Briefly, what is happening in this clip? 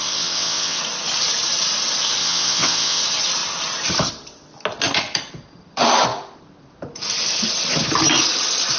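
Scattered knocks and scrapes of a knife working a fish on a plastic cutting board.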